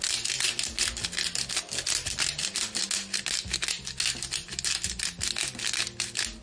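Pepper grinder being twisted over the dish, cracking black peppercorns in a rapid run of dry clicks and crunches, several a second, that stops near the end.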